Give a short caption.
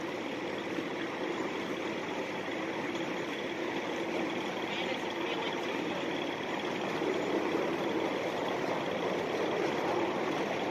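A 7 1/2 inch gauge ride-on miniature train running along its track, heard from one of its cars.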